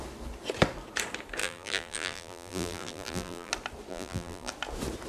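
A person moving about and handling equipment: scattered light clicks and knocks with a few footsteps, a sharper knock about half a second in.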